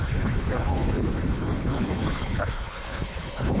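Wind noise on the microphone as a bike rolls fast over an asphalt pump track, with the hum of the tyres on the surface underneath. The rumble eases briefly about three seconds in.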